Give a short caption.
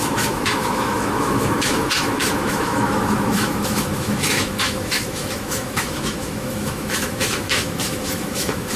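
A deck of cards shuffled by hand: a string of irregular light card snaps and taps.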